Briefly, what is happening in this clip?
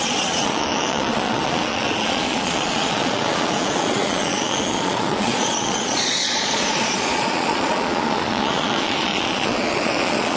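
Several go-kart engines racing, a dense continuous engine noise that shifts abruptly a few times as karts pass.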